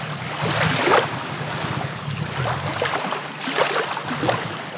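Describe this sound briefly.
Sea water lapping and sloshing.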